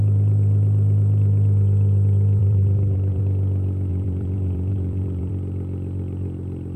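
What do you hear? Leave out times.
Dodge Challenger exhaust through an X-pipe, Pypes Violator mid muffler and straight pipes to black dual tips, idling with a deep tone.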